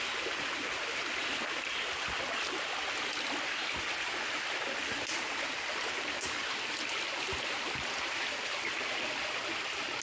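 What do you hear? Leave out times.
River stream running steadily, with a few sharp clicks of a small knife slicing a red onion held in the hand.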